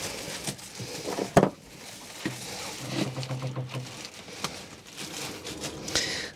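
Plastic sandwich bag crinkling and rustling as a gloved hand works a diesel filter's glass bowl and cartridge down into it, with small clicks and one sharp knock about a second in.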